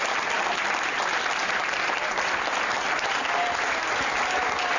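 A crowd of people applauding, many hands clapping steadily together.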